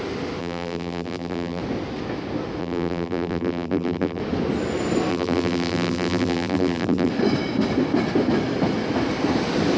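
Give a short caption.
SEPTA Silverliner IV electric multiple-unit train pulling out and accelerating past.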